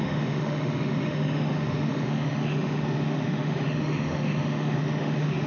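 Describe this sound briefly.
A steady low electrical hum over an even background hiss, unchanging throughout, with no distinct events.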